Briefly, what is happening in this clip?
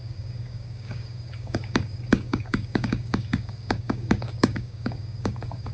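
A hand patting a belly through a sweatshirt like a drum ('belly drum').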